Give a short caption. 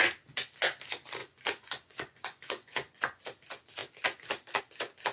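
A deck of oracle cards being shuffled by hand.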